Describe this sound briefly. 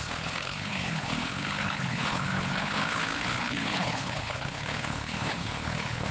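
Four-wheeler (ATV) engine revving up and dropping back several times as it is ridden in circles on ice and snow.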